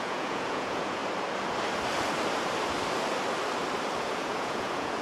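Small ocean waves breaking and washing up a sandy beach: a steady surf hiss that grows a little louder about one and a half seconds in, then eases.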